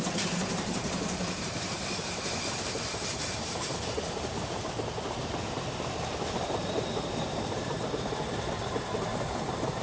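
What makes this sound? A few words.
steam train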